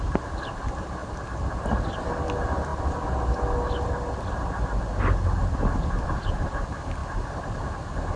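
Distant train passing: a faint low rumble that grows louder about five seconds in.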